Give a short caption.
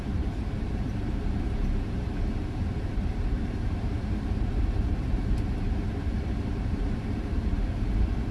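Steady low rumble of a vehicle driving on beach sand, heard from inside the cab: engine and tyre noise.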